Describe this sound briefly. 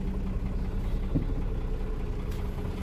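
Iveco 137.17 truck's diesel engine idling steadily. It is first heard muffled inside the cab. Past the three-quarter mark it turns louder and brighter, heard from outside beside the chassis and exhaust pipe.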